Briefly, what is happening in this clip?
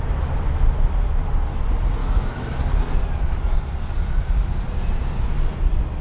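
Diesel semi-trucks, Peterbilts among them, driving slowly past one after another, a steady low engine rumble.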